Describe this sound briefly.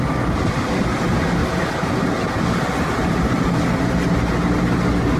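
Fishing boat's diesel engine droning steadily under gusting wind on the microphone and rough seas washing past the hull.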